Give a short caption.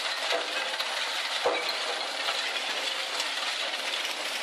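Zato Blue Devil twin-shaft shear shredder running, with shredded steel scrap clattering and clinking continuously as it spills from the discharge chute onto the pile.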